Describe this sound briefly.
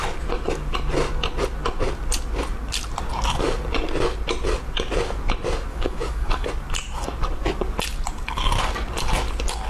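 Close crunching and chewing of small crisp coarse-grain mini cookies, bite after bite.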